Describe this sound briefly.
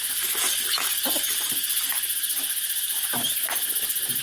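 Scattered light clicks and knocks.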